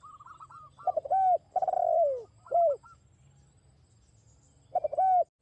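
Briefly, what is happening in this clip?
Spotted dove and zebra dove calling.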